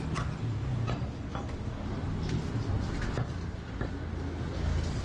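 A large butcher's knife chopping goat meat on a round wooden chopping block: about half a dozen sharp knocks at irregular intervals, with a low steady hum underneath.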